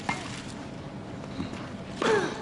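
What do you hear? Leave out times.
Tennis rally on a grass court.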